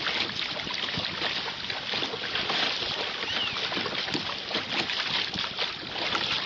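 Choppy water splashing and slapping against the bow of a moving canoe in quick, irregular hits, over a steady hiss of water and wind buffeting the microphone.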